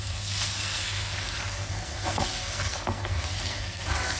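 Onion-tomato masala sizzling in a pan as half a cup of hot water goes in, the hiss swelling for a second or two. A black spatula then stirs it, with a few sharp scrapes and knocks against the pan near the end.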